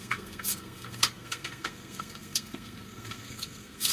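Light clicks and knocks of plastic being handled as a handheld vacuum and its hose are taken down off a mount, with the vacuum not running. There are about half a dozen sharp ticks, the loudest about a second in.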